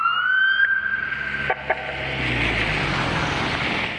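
Ambulance siren wailing, a single tone rising slowly, for about the first second and a half. It cuts off abruptly with two sharp knocks, and a steady rushing noise follows.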